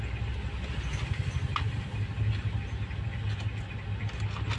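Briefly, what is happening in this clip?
Cat purring in a steady low rumble, close up, as a kitten nurses, with small wet clicks of suckling over it.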